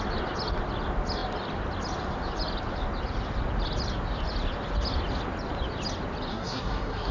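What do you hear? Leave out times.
Small birds chirping constantly.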